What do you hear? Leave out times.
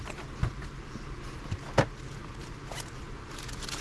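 Handling noise in irregular bursts: a plastic storage tub and its lid knocking and clattering, a rolled puzzle mat rubbing, and a plastic zip bag crinkling, with sharp clicks and rustles.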